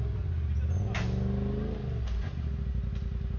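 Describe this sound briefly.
Side-by-side UTV engine revving up and down.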